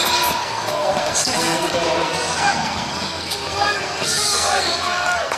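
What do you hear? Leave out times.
Basketball game sounds: a ball bouncing on the court amid a crowd's mixed voices.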